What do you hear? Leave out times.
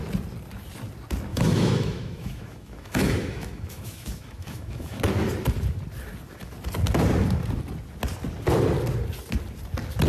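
Taido kicks striking a handheld kick pad, with bodies dropping onto the mat between them.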